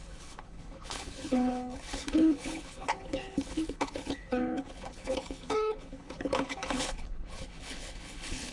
Shuffling with a ukulele
Shuffling/touching a ukulele
ukulele, fingers, nails, foley, shuffle, shuffling